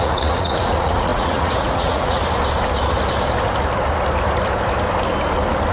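Small rocky brook running, a steady rush of flowing water. A bird sings a run of short high notes over roughly the first half.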